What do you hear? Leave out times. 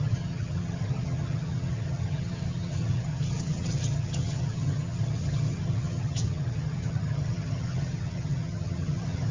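A steady low drone of a running motor throughout, with a few faint high-pitched sounds and ticks over it.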